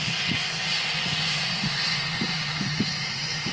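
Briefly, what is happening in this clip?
Airbus A320-232's two IAE V2527-A5 turbofans running at low taxi power as the airliner taxis, a steady high whine over a low drone.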